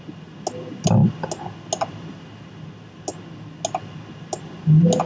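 Scattered computer mouse clicks, about six over a few seconds, heard while a slider in a dialog is being worked. A short low sound comes about a second in and again near the end.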